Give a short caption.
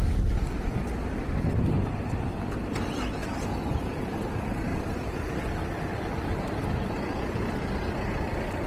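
Street traffic.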